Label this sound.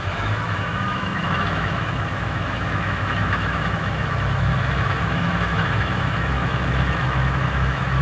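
tractor engine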